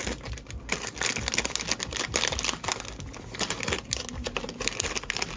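Plastic toy blind bag crinkling and crackling in the hands as it is torn open and its contents pulled out, in a run of irregular crackles.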